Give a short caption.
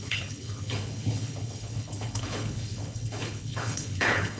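Cumin seeds frying in hot oil in a kadai, giving scattered light crackles and pops over a low steady hum.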